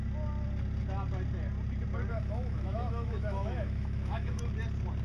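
Jeep Cherokee XJ engine idling steadily while the Jeep is held stopped on the rocks.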